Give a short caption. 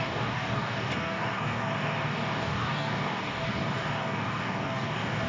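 Steady hum and hiss of stationary electric trains' onboard equipment running, with a faint tone that keeps breaking off and coming back.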